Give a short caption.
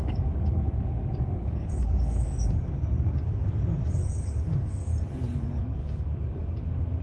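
Low, steady road and drivetrain rumble inside a Chrysler Pacifica minivan's cabin as it drives slowly.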